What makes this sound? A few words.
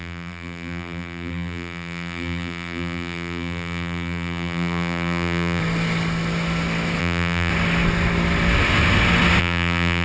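jet ski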